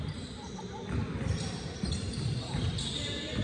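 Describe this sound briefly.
A basketball bouncing on a sports-hall floor during play, with players' shouts and calls echoing in the large hall.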